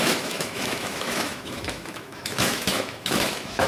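Thin black plastic bag rustling and crinkling in irregular bursts as it is pulled off a package by hand, with a brief lull a little past the middle and sharper crackles near the end.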